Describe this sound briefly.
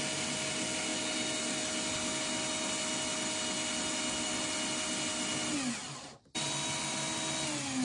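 Small electric motor of a homemade mini drill press running up to speed and drilling into a small wood block, with a steady whine.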